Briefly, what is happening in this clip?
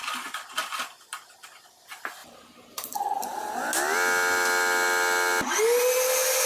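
A few light knocks and clicks.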